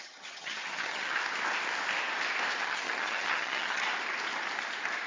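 Audience applauding. The clapping starts a moment in, quickly builds and then holds steady.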